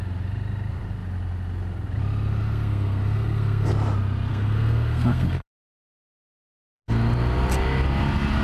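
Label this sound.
motorcycle engine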